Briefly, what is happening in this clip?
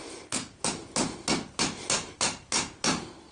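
Hand hammer striking a red-hot steel bar on an anvil, forging its curled end.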